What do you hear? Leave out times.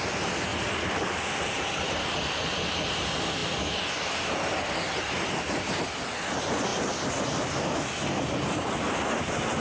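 Kränzle 1322 pressure washer spraying a steady hissing jet of water onto a car body as the shampoo is rinsed off.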